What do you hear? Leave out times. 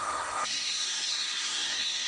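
Titan TTL758CHN 2000 W corded electric chainsaw running at full speed and cutting through a log.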